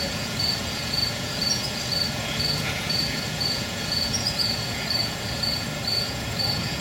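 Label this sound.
cricket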